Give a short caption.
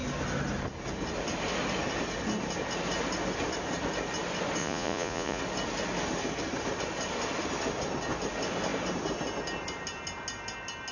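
Amtrak Surfliner passenger train passing close by with the steady rush and rumble of its cars.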